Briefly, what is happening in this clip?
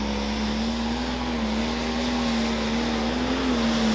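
Super Stock pulling tractor's engine at full throttle dragging the sled.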